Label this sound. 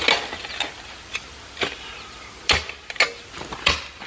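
post driver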